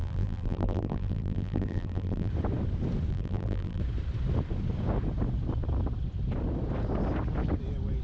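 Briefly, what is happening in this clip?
Wind buffeting the microphone over the low rumble of an open safari vehicle driving along a dirt track, with scattered short knocks and rustles on top.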